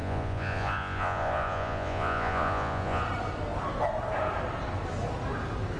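Dogs barking, several short barks about a second apart, over the murmur of people talking and a steady low hum.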